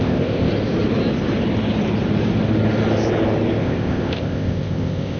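Marine One, a Sikorsky VH-3D Sea King helicopter, flying away with a steady rotor and turbine drone that grows a little fainter near the end.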